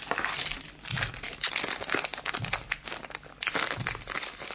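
Foil trading-card booster pack wrapper crinkling steadily as it is handled and worked open by hand, a dense run of crackles.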